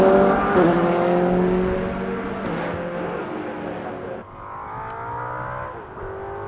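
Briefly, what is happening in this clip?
Racing car engine accelerating hard through the gears as a car passes close, the pitch climbing and dropping at each shift before it fades into the distance.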